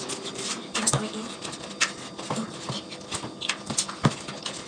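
Cake batter being stirred in a plastic mixing bowl: irregular scraping and light knocks of the utensil against the bowl, with one sharper knock about four seconds in.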